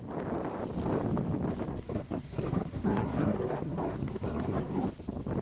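Strong, gusty wind buffeting the microphone: a dense low rumble that rises and falls throughout, in whiteout conditions.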